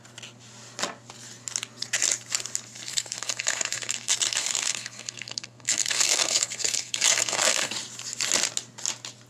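Foil wrapper of an NBA Hoops Premium Stock trading-card pack crinkling and tearing as it is opened by hand: irregular crackling that starts about half a second in, is densest in the middle and dies down near the end.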